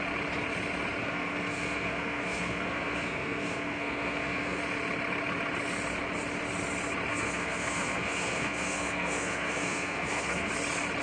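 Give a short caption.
Flatbed tow truck's engine running steadily, a constant drone.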